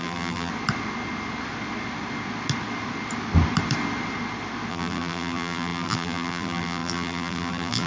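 Scattered sharp single clicks of a computer's pointing-device button, seven in all at uneven gaps, two of them close together just after a soft low thump near the middle. Under them is a faint steady hiss.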